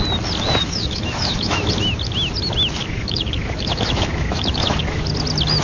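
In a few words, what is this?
bird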